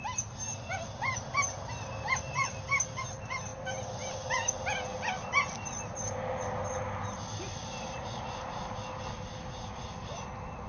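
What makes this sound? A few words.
dog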